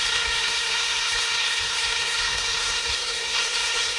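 Electric drill with a masonry bit boring into old concrete, running at a steady speed with a constant whine. Progress is slow because old concrete is very hard.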